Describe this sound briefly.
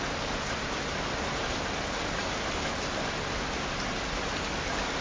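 Steady rain falling.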